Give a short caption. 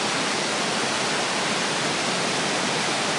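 Waterfall pouring down a rock face and splashing onto the rocks at its foot: a steady, even rush of falling water, heard up close.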